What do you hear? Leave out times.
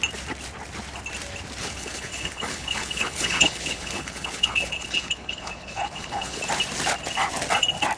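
A hunting dog's collar bell jingling without a break as the dog ranges through undergrowth.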